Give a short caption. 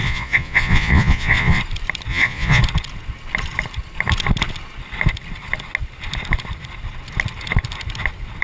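Mountain bike rattling over a bumpy dirt trail: a dense, irregular run of sharp clicks and knocks from the bike's chain and frame, over a low rumble of the tyres on dirt.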